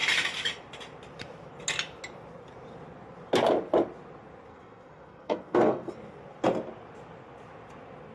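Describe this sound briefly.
Metal pan supports being set down on a stainless-steel gas stove top.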